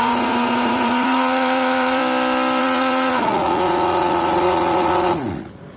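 Miniature 17.5 cc four-cylinder OHV model engine running at high revs, around 7,000 rpm, its pitch stepping up twice and then dropping back about three seconds in. Near the end it cuts out and winds down quickly with a falling pitch.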